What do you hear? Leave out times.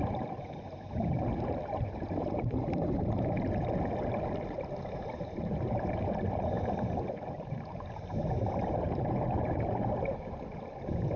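Diver's exhaled air bubbling underwater from a scuba regulator.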